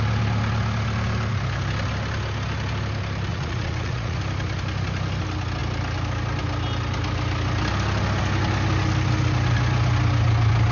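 Case 580K backhoe loader's four-cylinder diesel engine running steadily at low revs as the machine moves slowly. It grows louder in the second half as the backhoe draws close.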